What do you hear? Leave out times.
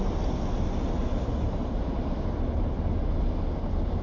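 Steady low rumble and hiss of a moving train, with no horn or distinct clanks.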